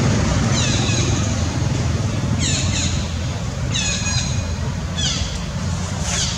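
Short, high-pitched animal calls, each sliding downward in pitch, repeating about once every second or so over a steady low hum.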